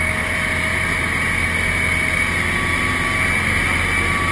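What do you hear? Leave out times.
Amphibious truck running steadily afloat, its motor humming under the rush of water churning along the hull.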